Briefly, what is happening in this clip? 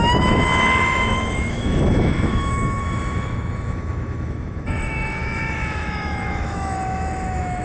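Electric motor and propeller of a Dynam F4U Corsair RC model plane whining at high throttle during takeoff and climb-out, the pitch stepping up with throttle and gliding down as it flies away. Later a stretch of steady hiss with the motor faint and falling in pitch.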